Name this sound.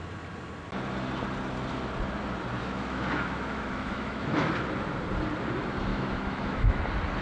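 vehicle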